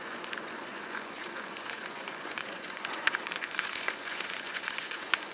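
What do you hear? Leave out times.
Bicycle tyres rolling over a gravel trail.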